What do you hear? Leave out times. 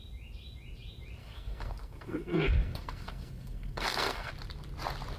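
Footsteps on an overgrown forest floor.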